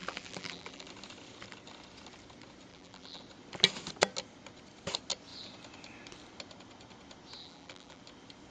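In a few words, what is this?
cat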